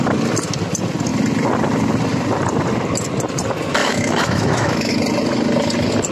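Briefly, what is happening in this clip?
A motorcycle fitted with a homemade silencer, its engine running steadily as it is ridden.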